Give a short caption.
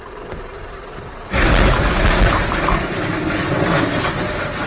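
Road and tyre noise on a wet highway.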